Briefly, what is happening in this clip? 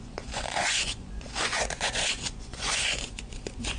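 Knife blade shaving a block of Colift gym chalk.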